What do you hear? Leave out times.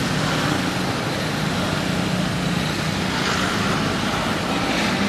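A motor engine running steadily.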